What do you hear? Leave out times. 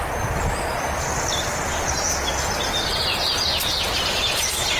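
Woodland ambience: small birds chirping now and then, high-pitched, over a steady hiss and a low rumble.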